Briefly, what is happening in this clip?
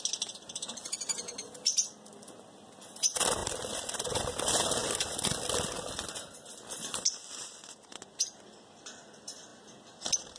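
Caged masked lovebirds flapping their wings in several bursts.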